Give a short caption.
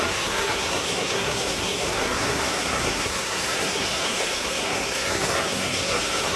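Heavy road-construction machinery working gravel.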